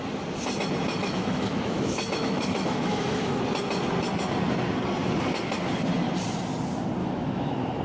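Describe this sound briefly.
A Toronto TTC subway train passing, wheels clacking over rail joints with brief high squeals.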